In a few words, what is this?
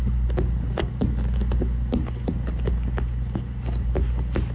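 kitten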